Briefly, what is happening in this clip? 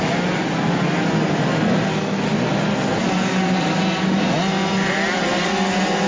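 A pack of 50cc two-stroke racing mopeds and scooters running together, several engines revving at once, their pitches rising and falling.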